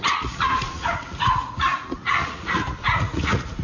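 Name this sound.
barking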